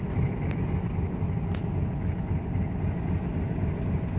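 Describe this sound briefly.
Class 50 diesel-electric locomotive's English Electric 16-cylinder engine running with a steady low throb.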